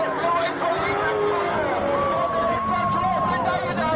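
Several speedway sidecar engines racing together, their pitches sliding up and down and overlapping as the outfits power through a bend.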